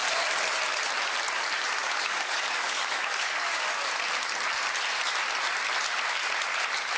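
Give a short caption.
Audience applauding loudly and steadily as an accordion orchestra's piece ends.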